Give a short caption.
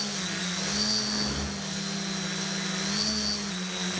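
A 650-class multirotor drone's electric motors and propellers buzzing loudly, heard from the drone's own onboard camera, with a high whine above the hum.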